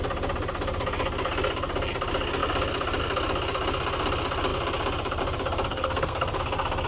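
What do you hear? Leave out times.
John Deere tractor's diesel engine idling steadily, with an even, fast knocking beat.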